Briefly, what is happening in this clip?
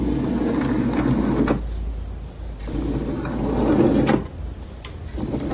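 Model railway tank locomotive running along the track, its small electric motor and wheels whirring.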